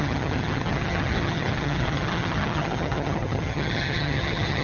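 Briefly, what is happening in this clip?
Racing kart engine running hard, heard from a camera mounted on the kart, its loud buzzing note dipping and rising as the kart goes through the corners.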